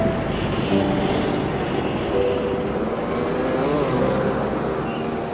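Street traffic of motorcycles and cars moving in a dense stream, a steady mass of engine and tyre noise with a few brief pitched tones over it.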